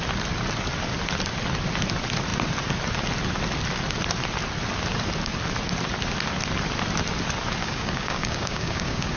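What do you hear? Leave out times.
Steady rain ambience mixed with a fireplace: an even hiss of rain over a low rumble, with scattered sharp pops and crackles throughout.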